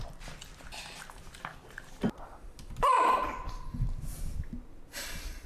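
Small pet dog crying, with one loud yelp about two and a half seconds in.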